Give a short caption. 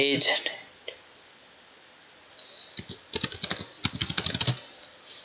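Typing on a computer keyboard.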